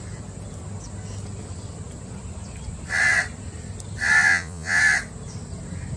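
Three short, harsh, caw-like bird calls in quick succession, starting about two and a half seconds in, over a steady low background rumble.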